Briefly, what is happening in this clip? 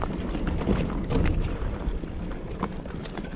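Mountain bike riding over rough trail: wind rushing on the microphone, with the bike rattling and frequent short knocks from the wheels on stones.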